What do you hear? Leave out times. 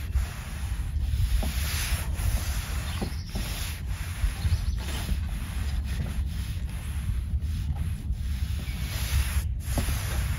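Wide pole-mounted deck brush rubbing back and forth along Bangkirai deck boards, spreading oil in a steady run of scratchy strokes.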